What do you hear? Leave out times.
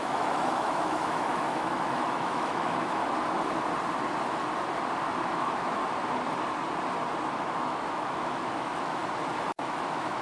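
Steady road and engine noise of a car driving at speed, heard from inside the cabin through a dashcam microphone.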